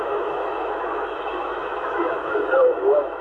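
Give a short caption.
Yaesu FT-450 transceiver receiving the 27 MHz CB band in AM through its speaker.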